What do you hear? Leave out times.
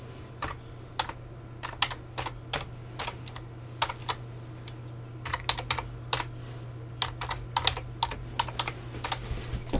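Typing on a computer keyboard: keystrokes in short, irregular runs, over a steady low hum.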